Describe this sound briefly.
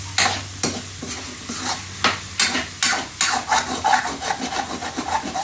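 Wooden spatula stir-frying sliced bitter melon in a metal wok, its strokes scraping and clicking against the pan at an irregular pace over a light sizzle of frying.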